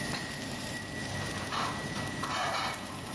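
Steady kitchen background hiss with a thin high whine, and two brief scraping clatters about one and a half and two and a half seconds in as a white ceramic serving plate is handled.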